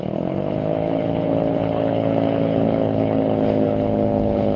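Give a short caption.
Paramotor engine droning in flight, its pitch dipping and rising several times as the throttle is worked.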